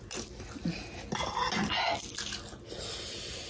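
Close-up eating sounds: a spoon clinks against a ceramic bowl, and momos in jhol broth are slurped and chewed in a few short wet bursts, the loudest near the middle.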